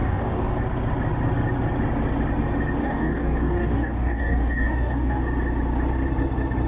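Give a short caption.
Cab-over semi truck's diesel engine idling steadily, with a deep, even rumble.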